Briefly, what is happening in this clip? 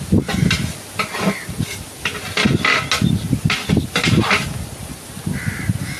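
A kitchen knife cutting through a dressed quail on a wooden stump block.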